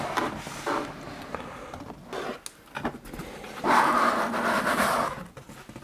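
Cardboard box being opened by hand: the flap and lid rub and slide against the box, with a few light taps. The loudest part is a longer rubbing slide of cardboard lasting about a second and a half, starting about three and a half seconds in.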